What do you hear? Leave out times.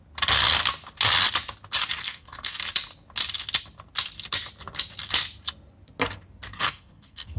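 Clockwork spring motor of an Arnold A560 tin toy motorcycle being wound with its key.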